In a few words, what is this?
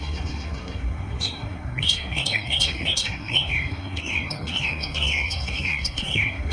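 bird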